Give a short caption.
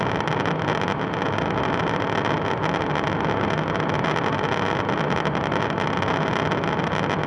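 Steady, loud drone of a KC-135 Stratotanker in flight, heard inside the aircraft at the boom operator's station: jet engine and rushing airflow noise with a few faint steady tones, unchanging throughout.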